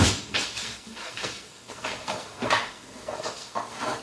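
Someone rummaging for a cotton swab among small household items. There is a thump right at the start, then a string of light knocks and rustles.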